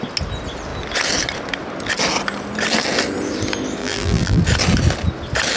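A ferro rod scraped hard with a striker again and again, about once a second, throwing sparks into a bundle of wood shavings to light a fire.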